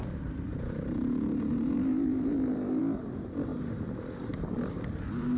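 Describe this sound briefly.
Four-stroke dirt bike engine being ridden hard, its pitch rising and falling with the throttle.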